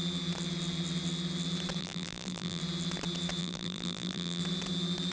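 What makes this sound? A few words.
drone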